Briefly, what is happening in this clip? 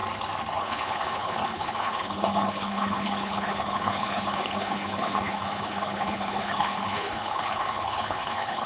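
Bosch Maxx 5 front-loading washing machine running mid-cycle.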